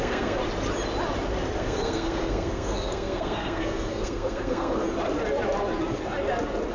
The chimes of a rather antiquated clock bell that overlooks the main precinct in the city centre. Recorded on a busy day and particularly I like the little girls comment at the end. MixPre 3 with 2 x Beyer lavaliers + a Rode NTG3 shotgun mic.